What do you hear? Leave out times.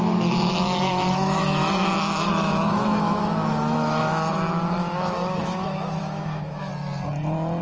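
Small-engined rallycross cars racing flat out, their engine notes rising and falling as they rev and shift.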